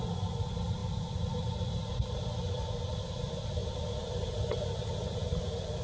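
Steady low outdoor rumble, with one dull thump about two seconds in and a faint click later on.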